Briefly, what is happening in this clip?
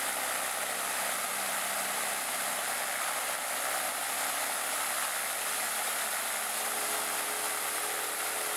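Cessna 170B's six-cylinder Continental engine and propeller running as the taildragger taxis past close by.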